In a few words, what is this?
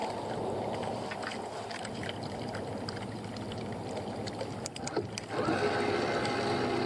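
trolling motor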